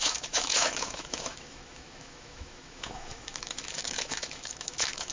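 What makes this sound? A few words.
foil wrapper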